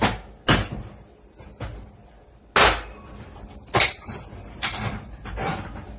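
Handheld crank can opener clamped onto a steel can of stewed tomatoes on a stainless steel counter: sharp metal clacks and knocks, the loudest about two and a half seconds in, then a run of softer clicking as the knob is turned around the lid.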